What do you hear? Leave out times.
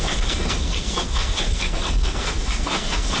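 Steam-hauled heritage passenger train running along the track: a steady rumble with fast, even clatter from the wheels on the rails.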